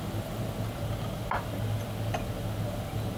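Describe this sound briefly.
Porcelain gaiwan and its lid clinking against each other and against a glass pitcher, half a dozen sharp clinks, with tea briefly pouring and dripping through a strainer into the pitcher.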